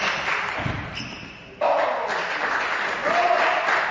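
Table tennis ball clicking off rubber bats and the table in a rally, over the murmur and noise of a sports hall. The sound drops away and then cuts in suddenly, louder, a little under two seconds in.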